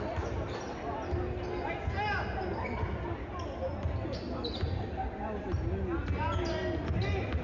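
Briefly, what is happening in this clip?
Basketball being dribbled on a hardwood gym floor during play, repeated bounces echoing in a large gym, over the voices of spectators talking and calling out.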